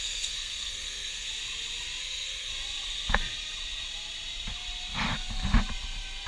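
Zipline trolley running along a taut steel cable: a steady hiss with a faint whine that rises slowly in pitch. Sharp clunks of trolley and harness hardware on the cable come once about three seconds in, then several louder ones between four and a half and five and a half seconds in.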